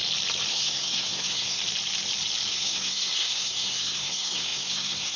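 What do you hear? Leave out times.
Marinated chicken drumsticks deep-frying in hot oil in a metal pan, a steady sizzle and bubbling.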